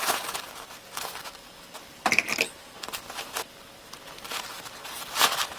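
Fabric and thermal lining rustling and crinkling in short bursts as the pouch is handled and folded by hand, with a few light clicks as plastic sewing clips are fitted to the edge.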